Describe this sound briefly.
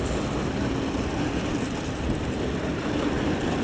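Freight train of open wagons rolling past close by: a loud, steady rumble of steel wheels on the rails.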